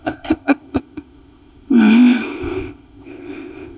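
A quick run of light clicks in the first second, then a short breathy sigh or hum from a person's voice about two seconds in.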